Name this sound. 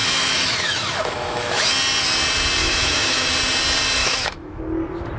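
cordless drill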